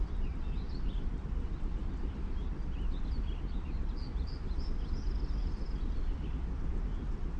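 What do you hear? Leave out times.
Steady white noise, heaviest in the low end.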